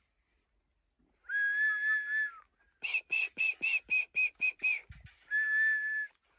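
Whistling: a long held note, then a run of about nine short, higher notes at roughly four a second, then another long held note. A quick series of sharp chirps starts near the end.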